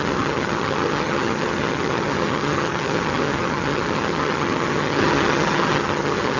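River rapids rushing over rocks: a steady, even roar of moving water that swells slightly about five seconds in.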